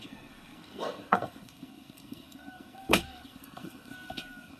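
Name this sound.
rooster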